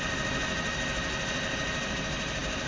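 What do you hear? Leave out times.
Helicopter engine and rotor noise heard inside the cabin in flight: a steady drone with a constant high whine, unchanging throughout.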